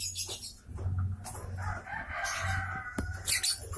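A rooster crowing faintly, one long crow beginning about one and a half seconds in, with a few short sharp clicks toward the end.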